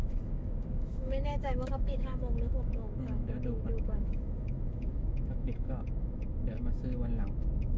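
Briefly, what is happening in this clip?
Steady low rumble of engine and tyre noise inside a moving car, with people talking on and off over it.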